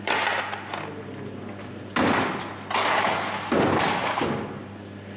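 Several sudden knocks and clatters of objects being handled and set down, in a few quick groups, over a steady low machine hum.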